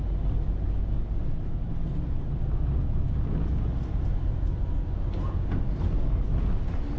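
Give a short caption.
Volvo B8RLE bus's six-cylinder diesel engine and ZF EcoLife automatic gearbox running under way, heard from the driver's position as a steady low drone with road rumble.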